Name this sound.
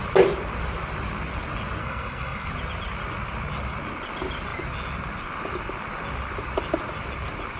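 PVC model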